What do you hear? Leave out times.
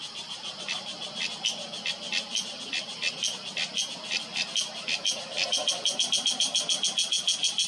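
Cicada calling.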